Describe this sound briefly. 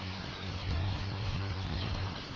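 Steady low rumbling noise of wind on the microphone, with no clear event standing out.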